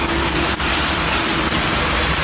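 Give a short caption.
Steady rain falling, an even hiss, with a few sharp clicks over it.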